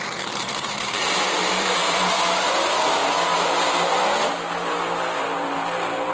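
Drag-racing cars launching off the starting line at full throttle and accelerating away down the strip. The engine sound jumps up about a second in, is loudest a second or two later, then drops sharply and carries on as a steadier pitched drone as the cars pull away.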